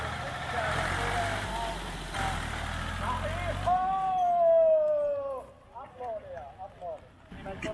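A tractor engine running as the tractor drives the course, with voices over it. About halfway through the engine sound drops away, and a loud, drawn-out falling tone, the loudest sound, follows.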